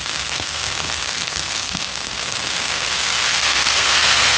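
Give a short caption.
Fried rice sizzling on a hot flat-top griddle.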